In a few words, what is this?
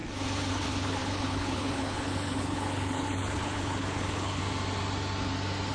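helicopter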